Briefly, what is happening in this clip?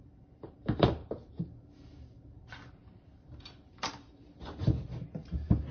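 Knocks and clatter of carving tools and a wooden spoon blank being set down and picked up on a plastic folding table. A few separate knocks come first.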